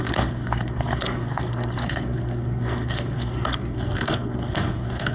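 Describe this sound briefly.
A German shorthaired pointer chewing and crunching a hard treat.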